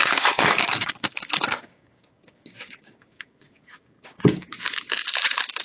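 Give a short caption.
Foil trading card pack wrappers being torn open and crinkled, in irregular spells of crackling and rustling.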